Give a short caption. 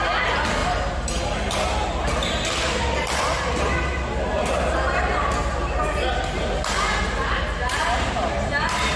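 Badminton rackets striking a shuttlecock back and forth in a large indoor hall: a string of sharp cracks through the rally, with voices calling out between shots.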